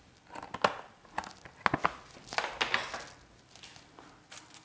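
Kitchen things being handled off-camera: a run of small clicks and taps with short paper-like rustles, mostly in the first three seconds, then only faint handling noise.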